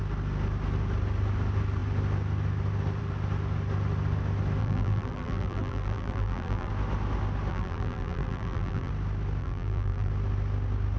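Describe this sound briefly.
North American B-25 Mitchell's twin radial engines droning steadily, heard from inside the glazed nose on final approach to landing.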